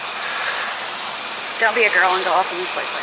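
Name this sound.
voice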